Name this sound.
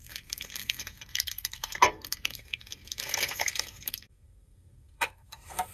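wrapper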